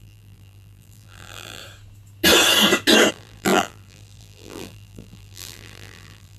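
A person coughs three times in quick succession about two and a half seconds in, over the steady low hum of a running VALUE vacuum pump.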